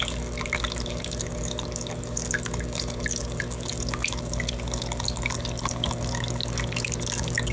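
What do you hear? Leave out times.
Small vivarium waterfall trickling down rock into a shallow pebble pool, with many small drips and splashes ticking steadily, over a steady low hum.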